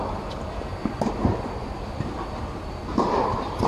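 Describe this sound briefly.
Tennis rally on an indoor hard court: sharp pops of racket strikes and ball bounces, with sneakers scuffling and squeaking on the court surface, over a steady background hum.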